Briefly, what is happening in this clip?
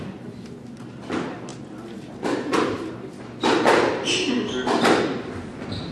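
Squash rally.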